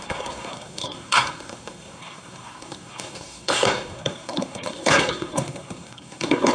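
Hand pop-rivet gun being squeezed to set a pop rivet through a guitar-case latch: a series of sharp metallic clicks, one every second or two, the loudest near the middle.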